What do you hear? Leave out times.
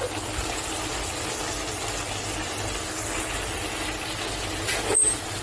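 Fish curry bubbling steadily in a steel kadai on a gas burner.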